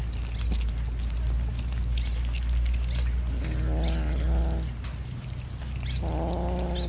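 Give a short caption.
Cats eating raw chicken, with many small chewing clicks.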